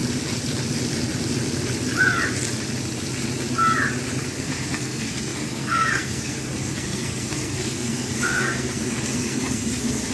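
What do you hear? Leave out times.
Artificial waterfall: a thin stream of water falling down a rock face and splashing steadily.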